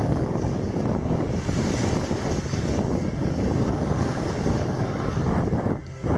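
Heavy wind buffeting the camera microphone, a loud low rumbling rush that covers everything else and eases briefly about five and a half seconds in.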